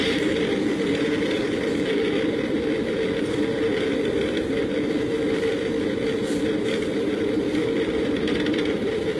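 Light-sport aircraft in flight: a steady drone of engine and rushing air, with no sudden bang or change.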